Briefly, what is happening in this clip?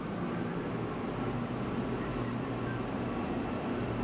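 Santiago Metro train standing at the platform, its running equipment giving a steady low hum over the general rumble of the underground station.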